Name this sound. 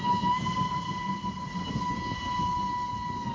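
steam locomotive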